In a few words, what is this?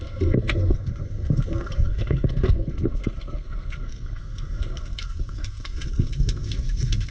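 underwater ambience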